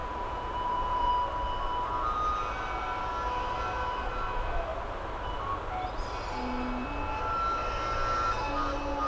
cryptomeria session in the forest at puy lepine - KODAMA session
session recorded by KODAMA during residency at APPELBOOM, September 2009